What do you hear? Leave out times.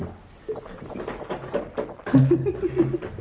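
Close-up mouth sounds of eating and drinking: sips and gulps of milk, slurps, lip smacks and small clicks.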